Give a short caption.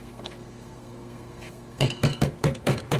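Meat mallet pounding floured beef round steaks on a metal sheet pan to work the flour in and tenderize the meat: a single blow.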